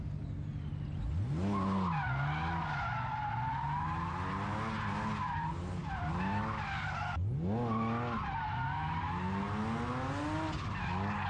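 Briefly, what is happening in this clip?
A BMW drift car's engine revving up and down again and again over long, wavering tyre squeal as the car slides, with a steady low hum underneath.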